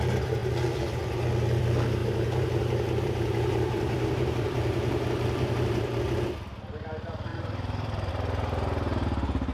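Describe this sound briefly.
Off-road race truck engine running at low speed, with the throttle blipped so the revs rise and fall several times.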